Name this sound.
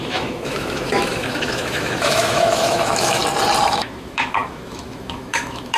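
liquid pouring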